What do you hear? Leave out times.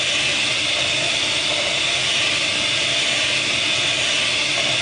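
Electric hand mixer running at a steady speed, its beaters whisking eggs, sugar and vanilla in a plastic bowl for a sponge batter.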